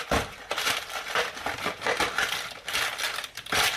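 Cardboard food box and its packaging being handled and stuffed back together: crinkling and crackling with scattered small clicks, and two sharper knocks, one near the start and one near the end.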